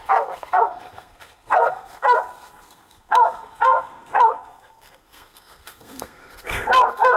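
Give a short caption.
Mountain feist barking at a treed possum: about ten sharp, high barks in quick runs of two or three, with a longer pause before the last pair.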